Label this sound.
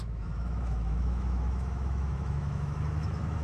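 truck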